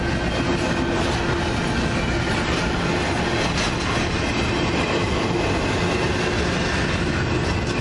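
CN double-stack intermodal freight train rolling past close by: a steady rumble and clatter of steel wheels on the rails as the loaded well cars go by.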